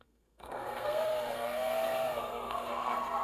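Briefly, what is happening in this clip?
Electric hand mixer beating boiled potatoes and butter into mash.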